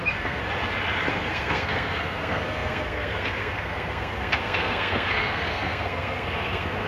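Passenger train cars rolling across a steel trestle: a steady rumble of wheels on rail, with a few faint clicks.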